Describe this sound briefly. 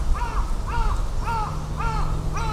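Crow cawing.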